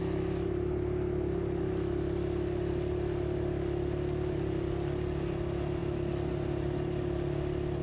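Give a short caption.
A motor vehicle engine running at steady revs.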